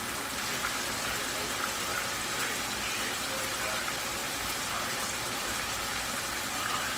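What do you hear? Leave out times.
A covered pot simmering on the stove: a steady, pattering hiss as steam escapes from under its glass lid.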